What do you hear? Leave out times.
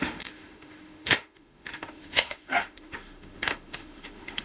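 Screwdriver and putty knife clicking and scraping against the metal retaining tabs and plastic housing of a dishwasher soap dispenser as the tabs are pried up: an irregular string of sharp clicks and taps over a faint steady hum.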